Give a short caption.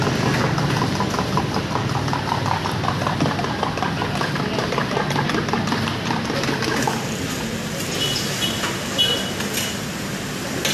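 Egg mixture sizzling and crackling on a hot flat steel griddle over a steady low rumble.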